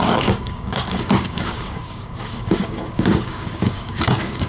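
Cardboard box and packaging being opened by hand: a rustle at first, then irregular sharp crackles and taps of cardboard flaps.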